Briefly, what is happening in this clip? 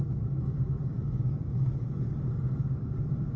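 Pit Boss pellet grill running: a steady low hum from its fan, unchanging throughout.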